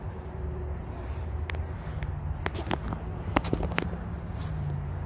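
Footsteps while walking outdoors, with a few sharp irregular clicks and knocks over a steady low rumble.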